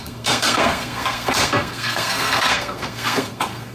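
Baking sheets clattering as one is pulled out of a lower kitchen cabinet: a string of sharp knocks and scrapes, the loudest about one and a half seconds in.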